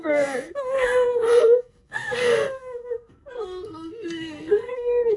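A teenage girl crying with joy, sobbing and whimpering in several bouts, her voice wavering up and down through tears at a college acceptance.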